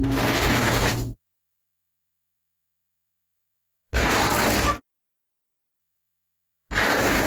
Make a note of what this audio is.
Sound effects > Human sounds and actions
FOLYFeet-Samsung Galaxy Smartphone, MCU Skids, Rocky Road Nicholas Judy TDC
Feet skids on rocky road. Recorded at Hanover Pines Christmas Tree Farm.
skid, rocky, Phone-recording, foley, feet, road